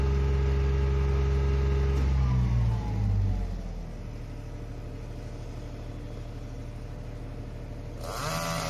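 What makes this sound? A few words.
chainsaw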